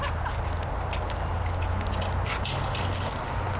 Poznan, Sobieskiego housing estate - late evening horse game
a bunch of teenagers playing horse at the nearby basketball court. talking about the score and cursing heavily. the sound of basketball bouncing off the tarmac reverberates off the huge apartment buildings and around the estate.